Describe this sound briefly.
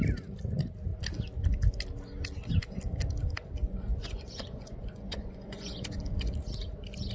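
Pomeranian chewing and biting a raw duck foot, a run of irregular short clicks of teeth working the foot.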